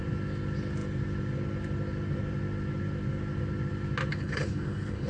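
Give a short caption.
Hot-air rework station handpiece blowing steadily, a constant hum and rush of air, used to dry a water-damaged iPhone logic board. A few light clicks and knocks come from the bench.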